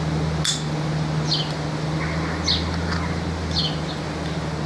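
A single sharp metallic click of a steel pick tool working a piston seal out of an aluminium brake caliper, followed by short high falling chirps, like a small bird's, repeating about once a second over a low steady hum.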